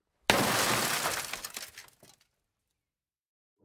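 A sudden crash about half a second in, a spray of crackles that fades out over about two seconds, then silence.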